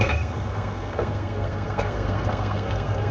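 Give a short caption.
Chicken curry bubbling as it simmers in a pot on a gas stove, over a steady low hum.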